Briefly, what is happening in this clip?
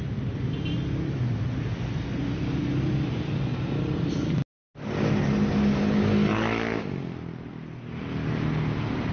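Road traffic: a tour coach's diesel engine running as it pulls away.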